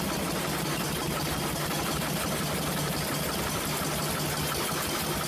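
Lister D single-cylinder stationary engines running steadily at idle, with an even, unchanging beat.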